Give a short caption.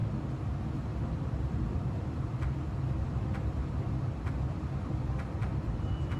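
Steady heavy rumble of steel-mill equipment as an overhead tong crane lifts a glowing-hot slab out of an open reheating furnace.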